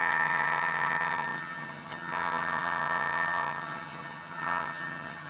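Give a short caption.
HO scale model diesel locomotive and freight cars rolling along the track, growing louder as they approach.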